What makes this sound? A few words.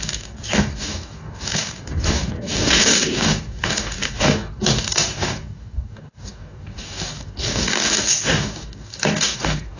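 slime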